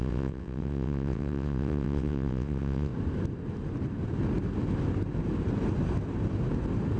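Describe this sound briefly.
BMW R1200 R's boxer-twin engine running at a steady cruise, mixed with wind rushing over the microphone.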